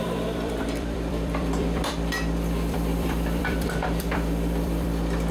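Scattered sharp metallic clinks and clunks from a letterpress printing press and its handling, irregular rather than a steady rhythm, over a steady machine hum.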